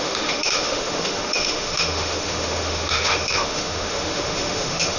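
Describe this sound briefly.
A steel spoon scraping and clinking against a small bowl as thick sesame paste is scraped into a pressure cooker of curry.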